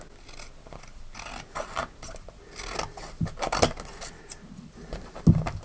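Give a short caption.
Scissors snipping through printed photo paper, faint and intermittent, with a few sharper snips, as photos are trimmed to shape.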